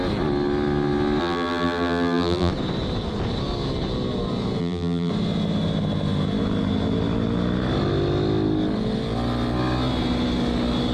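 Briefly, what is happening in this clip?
Ohvale minibike's single-cylinder four-stroke engine being ridden hard on track, the revs climbing and dropping again and again through gear changes and corners, over steady wind rush.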